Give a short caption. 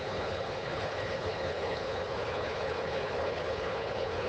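CFR class 060-EA electric locomotive running slowly, its cooling blowers and traction motors giving a steady whirring drone that grows gradually louder as it draws near.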